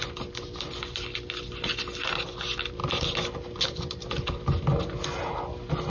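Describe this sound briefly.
Origami paper crackling and rustling in irregular small clicks as hands fold it open along its creases and press the folds flat.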